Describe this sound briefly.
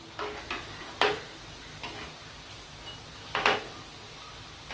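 A metal spatula clinking against the frying pan in a series of sharp knocks, two louder ones mid-way, as long bean pakoras are turned in hot oil, over a faint sizzle of frying.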